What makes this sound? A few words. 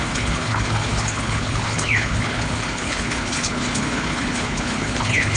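rain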